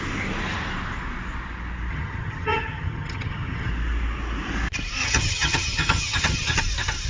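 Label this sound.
car traffic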